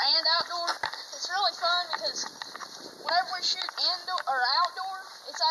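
A child's voice laughing and calling out without clear words, with a sharp click about half a second in.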